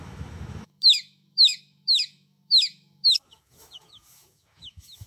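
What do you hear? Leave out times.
Baby chick peeping.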